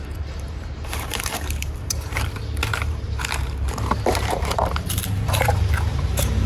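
A plastic snack bag crinkling and crackling as a baby monkey's hands rummage in it and pull out snacks: irregular rustles with two sharper crackles a little past halfway, over a steady low rumble.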